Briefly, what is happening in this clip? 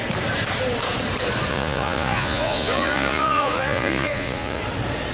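Basketball game sound in a large gym: a ball bouncing on the hardwood floor again and again, with players' and onlookers' voices calling out in the echoing hall.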